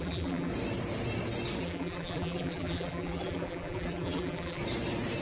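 Caged lovebirds chirping: short, high chirps coming a couple of times a second over a steady background hum.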